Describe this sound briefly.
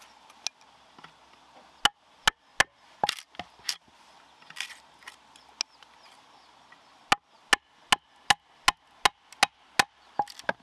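Wooden club striking the back of a knife blade to split and cut into a green bamboo tube: sharp, irregular knocks.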